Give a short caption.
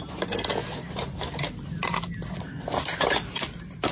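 Irregular metallic clinks and knocks, like hand tools and metal parts being handled during work on a bass boat's fuel tank.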